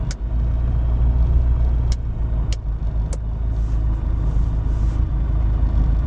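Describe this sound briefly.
Light aircraft's piston engine running steadily on the ground, heard from the cockpit, with a few brief dips in its note and scattered light clicks. The engine keeps running when the magnetos should shut it off: the magnetos are live, so nothing stops it.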